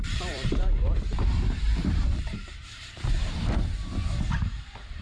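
BMX bikes riding a ramp line, with wind buffeting the camera microphone and several sharp knocks as tyres land on the ramps, the loudest about two-thirds of the way through.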